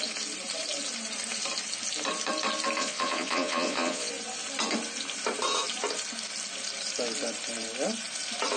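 Chopped onion sizzling in hot oil in an aluminium pressure cooker as whole spices are dropped in. There is a run of metallic clinks and knocks against the pot about one and a half to three and a half seconds in, with a few more later.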